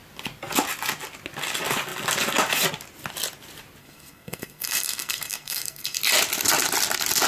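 Foil Panini trading-card sachets crinkling as they are handled, then one being torn open. The crinkling stops briefly about three and a half seconds in and comes back louder.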